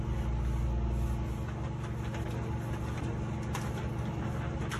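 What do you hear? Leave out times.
Steady drone of an idling engine, like a truck or piece of machinery running nearby.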